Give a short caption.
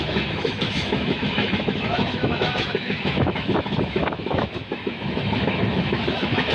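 Diesel-hauled express train running at speed, heard from an open coach door: steady rush of wheels and wind with frequent sharp wheel knocks. Late on.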